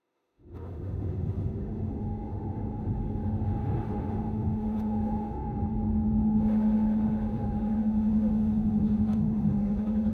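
A steady buzzing drone over a low rumble starts about half a second in. A brief rushing swell comes near the end.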